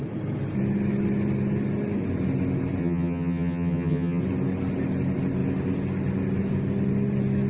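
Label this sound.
diesel engine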